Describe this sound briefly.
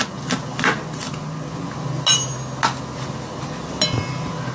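Chef's knife chopping onion on a plastic cutting board.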